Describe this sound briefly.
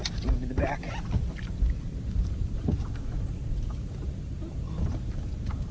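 Steady low rumble of wind and water on the microphone of a camera mounted on a bass boat's deck, with scattered knocks on the deck.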